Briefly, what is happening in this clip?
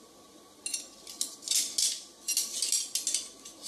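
Steel wood-carving chisels clinking and clattering against one another as a bundle of them is handled, separated and laid down, in quick irregular clinks with short pauses between handfuls.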